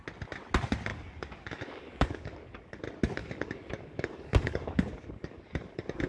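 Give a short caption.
Fireworks display.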